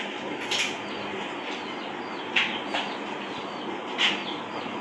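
Small birds chirping over a steady hiss, with a few brief, sharper chirps scattered through.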